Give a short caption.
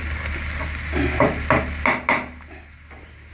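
Metal spoon stirring and scraping sliced onions and garlic frying in a red chili sauce in a nonstick frying pan: a steady sizzle broken by frequent clicks and scrapes of the spoon on the pan.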